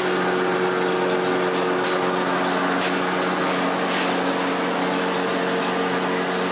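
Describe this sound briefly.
Steady machine hum made of several even tones, with a few faint clicks now and then.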